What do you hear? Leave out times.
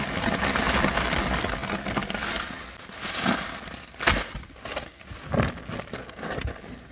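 A soapy sponge loaded with white powder paste being squeezed and kneaded by gloved hands: wet squelching and the crackle of bursting suds, with scattered small pops.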